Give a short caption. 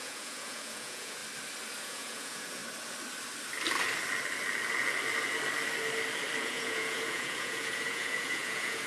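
Model railway wagons being handled on the track, with a few sharp plastic clicks.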